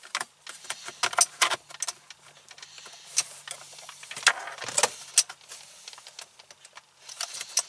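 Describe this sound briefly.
Plastic center-console trim of a 2009 Pontiac G8 being pried loose with a plastic pry tool: many irregular sharp clicks, snaps and rattles as the trim clips and panel work free.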